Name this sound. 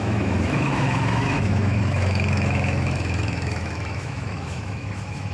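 vehicle engine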